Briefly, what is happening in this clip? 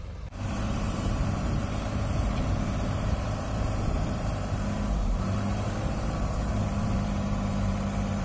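New Holland 3600-2 tractor's three-cylinder diesel engine running while its hydraulics tip up a trailer loaded with sand.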